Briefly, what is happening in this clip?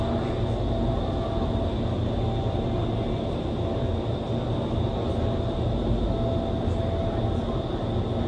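Indoor skydiving vertical wind tunnel running: a steady rush of high-speed air with a constant fan hum and a faint high whine.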